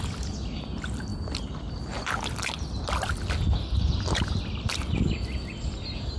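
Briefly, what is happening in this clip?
Sneakers squelching and splashing in a shallow muddy puddle as the wearer treads and shifts their feet, in irregular wet steps.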